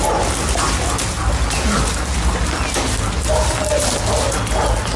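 Shelter dogs in kennel runs, giving a few short, faint calls about three and a half seconds in, over scattered light clicking and rustling.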